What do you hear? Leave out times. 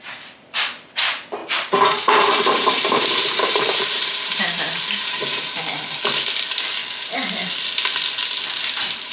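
Onions added to a hot pan of oil: a few light clicks.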